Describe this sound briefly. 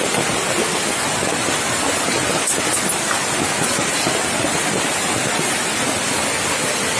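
Floodwater of a swollen river rushing past in a steady, unbroken hiss.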